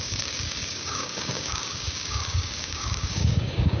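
Food sizzling in a hot frying pan, a steady hiss that drops away about three and a half seconds in, followed by a few low knocks.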